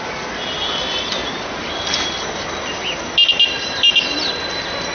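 Busy railway-station ambience as an overloaded passenger train arrives: a steady outdoor noise, with a run of short, high-pitched toots a little past three seconds in.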